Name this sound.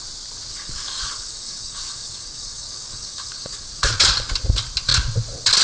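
camera handling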